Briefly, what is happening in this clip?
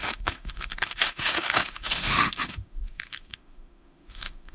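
Foil-lined MRE ration pouch being torn open and crinkled by hand.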